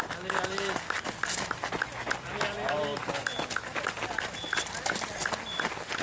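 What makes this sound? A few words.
footsteps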